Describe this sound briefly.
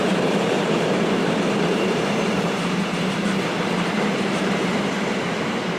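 Freight train of loaded double-deck car-carrier wagons rolling past with a loud, steady rolling noise of wheels on rails.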